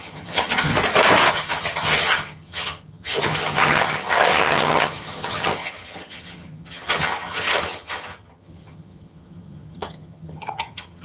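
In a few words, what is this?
paper bag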